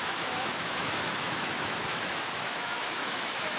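Unitor plasma cutter torch cutting through a metal bar: a loud, steady hiss of arc and compressed air that starts abruptly just after a brief drop in the air hiss, then holds even.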